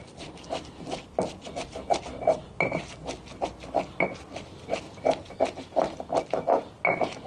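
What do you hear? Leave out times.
Stone pestle pounding and grinding in a volcanic-stone molcajete, crushing salsa ingredients.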